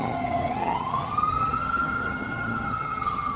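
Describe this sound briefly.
Fire truck siren wailing.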